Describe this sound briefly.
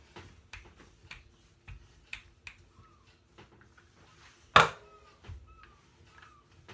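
Wooden rolling pin knocking and rolling on a wooden worktop as pastry dough is pressed flat.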